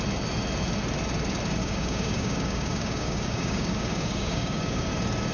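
Steady drone of a helicopter's rotor and engine in flight, heard from inside the cabin, with thin steady high whines above the low rumble.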